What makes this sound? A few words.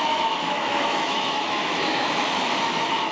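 steam train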